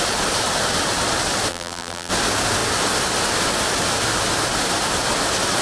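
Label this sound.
fountain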